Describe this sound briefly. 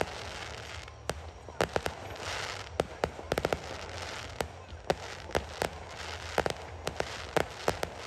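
Fireworks going off in a dense barrage: many sharp bangs in quick succession over a continuous crackle.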